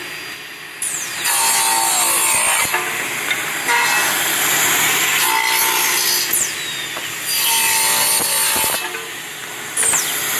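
Automatic air-operated wedge saw's circular blade cutting wedges from a wooden board, stroke after stroke, each cut starting with a falling whine. There is a short lull near the start and another about nine seconds in.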